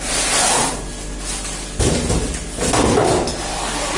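Handling noise from a ring light stand's black fabric carry bag being worked with the hands: soft rustling, then two louder bumps, about two seconds in and again around three seconds.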